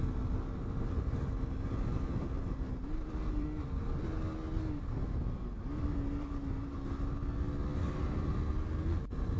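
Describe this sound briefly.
KTM RC 390's single-cylinder engine running under way, its note stepping up and down several times as the throttle changes, with wind rumbling on the microphone.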